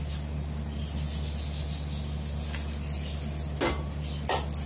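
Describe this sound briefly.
Wooden rolling pin rolling and knocking on a countertop as a roti is rolled out from a dough ball: scattered sharp knocks and clicks.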